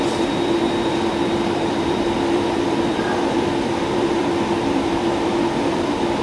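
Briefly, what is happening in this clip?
Steady machine hum with one constant low tone, from laboratory equipment running.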